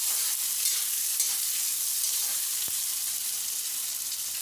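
Sliced onions, green chillies and curry leaves sizzling in hot oil in a metal kadai as a spatula stirs and scrapes them, sautéing the onions toward light pink for the sambhar masala. One sharp click a little before the middle.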